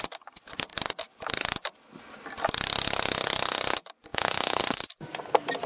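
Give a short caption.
Metalwork on an old folding machete at a bench vise: clicks, knocks and handling of steel.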